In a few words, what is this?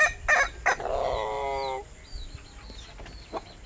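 rooster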